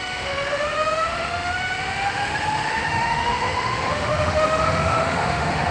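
Electric express train's traction motors whining as it pulls away and accelerates: several tones rise together steadily in pitch, over a growing rumble of running noise.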